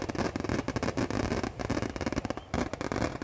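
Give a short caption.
Temple-festival fireworks (vedikettu) going off in a dense, unbroken barrage.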